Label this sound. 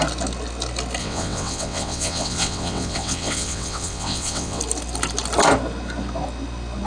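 pouring water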